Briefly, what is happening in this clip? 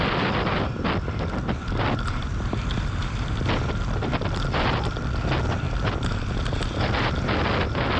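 Heavy wind noise on the microphone of a road bike racing at around 25 mph, a steady loud rush with frequent sharp knocks.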